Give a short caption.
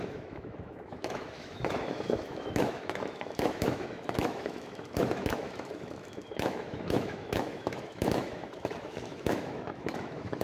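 Many fireworks going off at once: a dense, unbroken run of bangs and crackles from bursting shells and firecrackers, with a faint whistle a couple of times.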